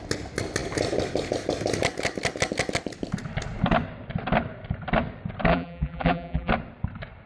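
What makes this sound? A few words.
paintball marker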